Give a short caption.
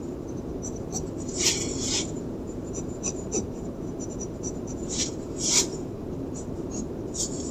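Pentel Graphgear 1000 mechanical pencil sketching on paper: short, irregular scratchy strokes.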